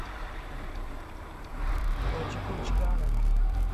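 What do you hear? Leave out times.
Car engine and road noise heard from inside the cabin as the car pulls away from a standstill and accelerates.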